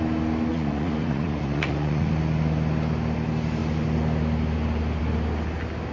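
A steady low mechanical hum made of several held tones, with one light click about two seconds in.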